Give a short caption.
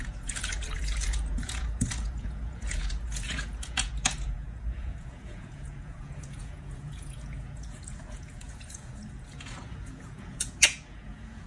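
Soaked plush toy squeezed by hand in a bowl of water.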